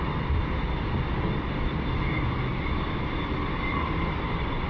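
Electric commuter train running, heard from inside the carriage: a steady low rumble and hiss of the wheels and car in motion.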